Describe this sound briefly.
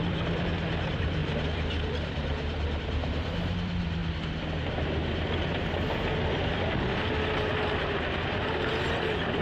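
Crawler bulldozer's diesel engine running under load with steady metallic clanking from its tracks.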